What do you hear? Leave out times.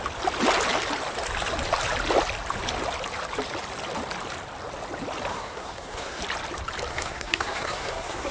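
River water lapping and splashing in small ripples.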